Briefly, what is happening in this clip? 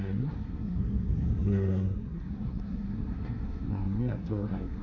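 People talking in a café, their voices over a steady low hum.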